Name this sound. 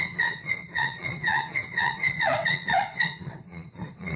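bow drill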